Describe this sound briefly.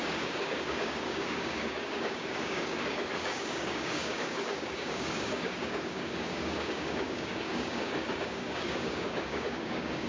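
Freight train of covered hopper cars rolling steadily past, wheels clicking over the rail joints under a continuous rumble.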